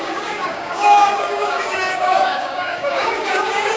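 Many voices talking and calling out at once in a large hall, a crowd of lawmakers with no single speaker standing out; one voice rises louder about a second in.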